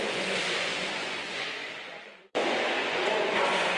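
Ice stock sliding over the hall's plastic playing surface: a steady rushing hiss that dies away, then an abrupt cut about two and a half seconds in, after which a similar rushing noise resumes.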